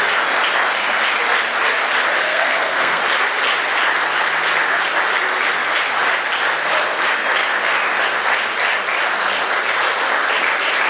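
Audience applauding steadily, a dense, even clapping of many hands.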